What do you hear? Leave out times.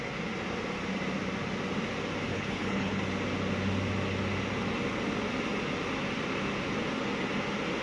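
Hino 260JD truck's diesel engine running under load as the truck crawls through deep mud, a steady drone that grows louder as it comes closer.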